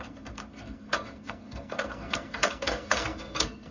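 Irregular clicks and knocks of sheet metal and plastic as a floppy drive is worked and slid out of an IBM PS/2 Model 25's chassis, with the sharpest knocks in the second half.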